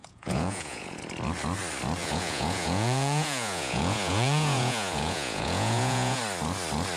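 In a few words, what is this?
chainsaw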